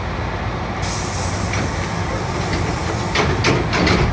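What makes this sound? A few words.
train air system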